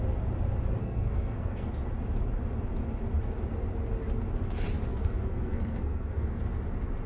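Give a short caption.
Bus cabin noise while under way: a steady low engine and road rumble, with a few light clicks and rattles.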